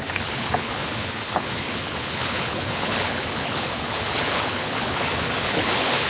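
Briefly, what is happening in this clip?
Palm fronds rustling and scraping as they are handled and laid over a wooden log bed frame to line it.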